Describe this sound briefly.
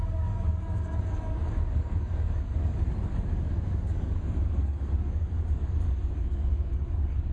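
Long double-stack intermodal freight train passing.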